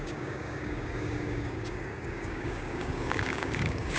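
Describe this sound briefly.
Steady rumble of distant road traffic heard from a hilltop, with a faint held low hum.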